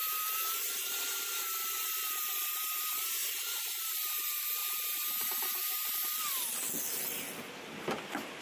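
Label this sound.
angle grinder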